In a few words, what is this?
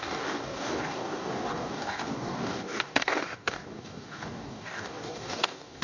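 skateboard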